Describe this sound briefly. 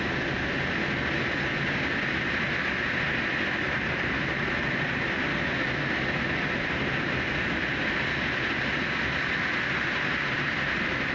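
Super Hakucho limited express electric train running at speed through the Seikan Tunnel, a steady rumble and hiss of wheels on rail closed in by the tunnel walls.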